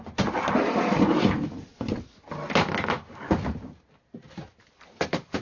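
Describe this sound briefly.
Large plastic storage tote and its lid being handled, with several bursts of knocking and scraping on the plastic.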